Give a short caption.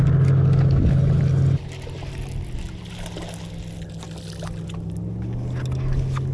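Bass boat's electric trolling motor humming.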